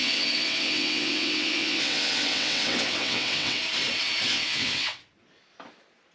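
Electric drill boring a hole through the thick steel rear door edge of a Ford Econoline van. It runs steadily for about five seconds and then stops.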